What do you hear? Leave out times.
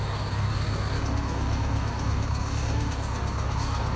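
Detroit Diesel 8V71 two-stroke V8 of a 1981 Silver Eagle bus idling with a misfire on the left bank. The exhaust gives a regular pffft, like a puff of compressed air rather than a metallic or mechanical noise, which the owner takes for one injector not firing, with no fuel on one cylinder.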